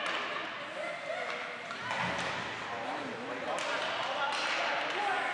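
Spectators' voices and calls in an ice hockey arena, with a few sharp knocks from sticks and puck during youth hockey play.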